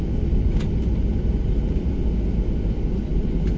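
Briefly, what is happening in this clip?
Passenger-cabin noise of a Jet2 airliner taxiing: a steady low drone from the jet engines and a rumble from the wheels on the concrete, with a few faint clicks.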